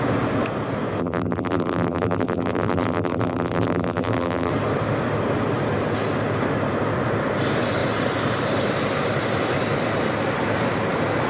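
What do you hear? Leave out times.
Peterbilt semi truck's diesel engine idling steadily.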